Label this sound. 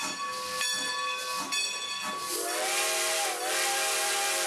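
steam locomotive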